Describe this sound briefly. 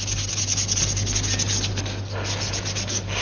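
Rapid back-and-forth rubbing strokes on wood, like hand sanding.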